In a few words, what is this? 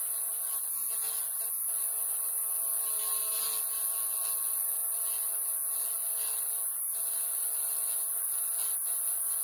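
rotary tool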